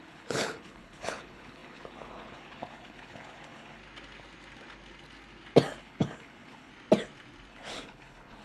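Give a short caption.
A few short coughs and several sharp knocks and clicks, scattered irregularly over a faint steady background noise.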